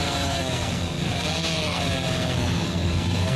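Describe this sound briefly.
Chainsaw running and revving, its engine pitch rising and falling.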